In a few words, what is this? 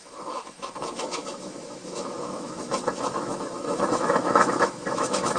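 flame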